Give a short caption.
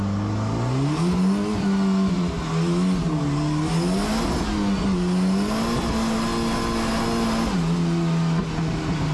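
Big-turbo Volvo wagon's engine heard from inside the cabin: running at low revs.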